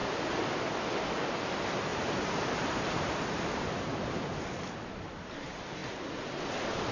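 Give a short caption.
Sea waves breaking and washing against a rocky shore.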